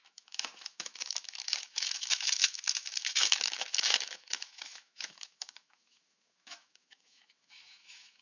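A Yu-Gi-Oh booster pack's foil wrapper being torn open and crinkled, a dense crackling for about four seconds from roughly half a second in. After that come only faint scattered rustles as the cards are handled.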